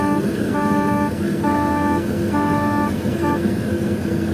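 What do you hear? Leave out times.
A heavy truck's diesel engine running steadily.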